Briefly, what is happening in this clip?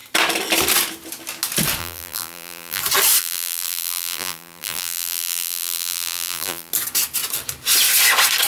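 Packing tape tearing and plastic wrapping crinkling as a foam-packed parcel is unwrapped by hand, in irregular bursts with a few knocks from handling.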